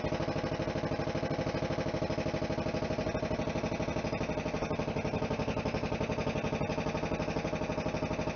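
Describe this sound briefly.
Single-cylinder air-cooled "thumper" engine running with a fast, even firing beat.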